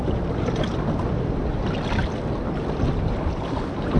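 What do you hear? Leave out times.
Strong wind buffeting the microphone, gusting unevenly, with sea water washing and slapping around a small boat in a heavy swell.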